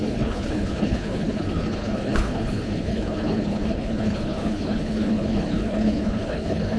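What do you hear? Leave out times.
Busy warehouse-store ambience: a steady low hum of refrigeration and ventilation machinery under indistinct shoppers' chatter.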